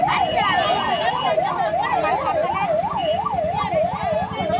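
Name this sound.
siren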